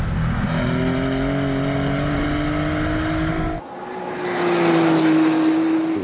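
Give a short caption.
A Porsche 911 Carrera GTS's 3.0-litre twin-turbo flat-six accelerating hard, its note climbing again and again and dropping back at each upshift.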